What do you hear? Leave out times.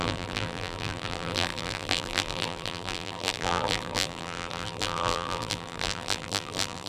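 Tap water running steadily onto a cutting board and a filleted red sea bream.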